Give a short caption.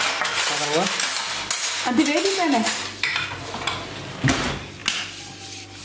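Steel utensils scraping and clinking against a large steel plate as a thick, ghee-rich laddu mixture is worked and pressed flat with a steel bowl. Several of the scrapes squeak.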